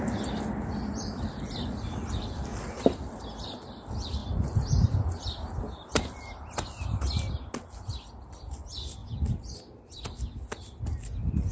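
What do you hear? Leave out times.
Gloved hands scooping and pressing loose soil, making uneven low scraping and rustling with a few light knocks. Small birds chirp repeatedly in the background.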